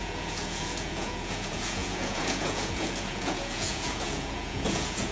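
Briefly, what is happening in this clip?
Unpacking noises from a new built-in oven and its polystyrene packing.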